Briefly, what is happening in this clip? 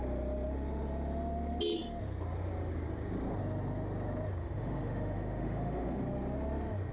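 Motorcycle engine running on the move, its pitch rising and falling as it speeds up and eases off.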